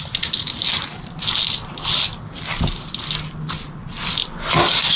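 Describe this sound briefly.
A metal fork stirring and scraping through raw minced lamb, uncooked rice and chopped herbs in a large bowl: irregular scrapes and clicks, a few sharper than the rest.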